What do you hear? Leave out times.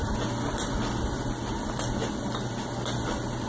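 Close-up chewing of a mouthful of cheeseburger: scattered soft mouth clicks.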